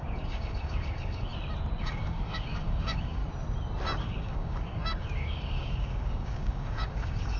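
Outdoor ambience: a steady low rumble with about half a dozen short honk-like calls scattered through it.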